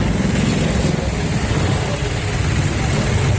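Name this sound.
street traffic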